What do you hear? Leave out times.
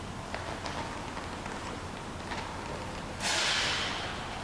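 A man's sharp, forceful exhalations under exertion during band-resisted barbell rollouts.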